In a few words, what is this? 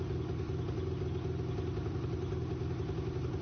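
motorcycle engine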